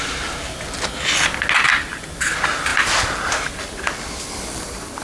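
Light plastic clicks and scrapes as a receiver box is pressed into an RC buggy's plastic chassis and its wires are pushed into place with a hex key. The clicks come in a quick cluster about one and a half to two seconds in, then singly near three and four seconds.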